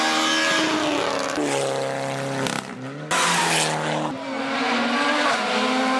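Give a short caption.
Rally car engines at full throttle on a tarmac stage, among them a Suzuki Swift S1600. They rev high, climb in pitch through each gear and drop at every upshift, with stretches of lower revving between runs.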